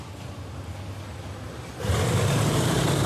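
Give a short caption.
A State Railway of Thailand diesel locomotive pulling a passenger train into the station: its engine rumble grows as it approaches.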